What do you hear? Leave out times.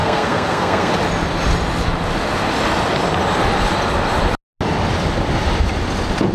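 Heavy diesel engines of a crawler bulldozer and a dump truck running steadily, with a few knocks of rock and dirt.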